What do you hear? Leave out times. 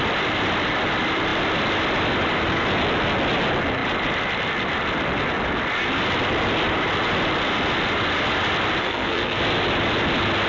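Onboard sound of a radio-controlled Tiger Moth model biplane in flight: a loud, steady rush of motor, propeller and wind noise on the camera's microphone, with a faint motor tone that drifts up and down with the throttle.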